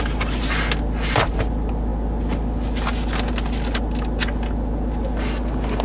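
Paper pages of a car's owner's manual being flicked through by hand, a run of quick light rustles and clicks, after one sharper knock as the manual is handled. Under it runs a steady low hum inside the car.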